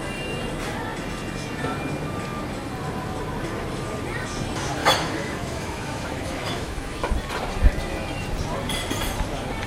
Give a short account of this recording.
in front of a media market strange noises distort the recording or better: the recording becomes a sensor for the radiation that distorts the sound